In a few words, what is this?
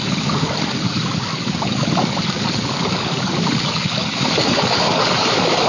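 bicycle tyre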